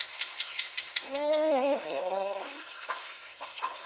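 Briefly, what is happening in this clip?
Cat meowing.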